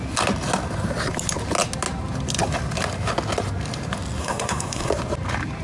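Cardboard boxes of candy handled while being unpacked from a shipping carton: irregular sharp taps, scrapes and crinkles of cardboard and packaging, about a dozen in all.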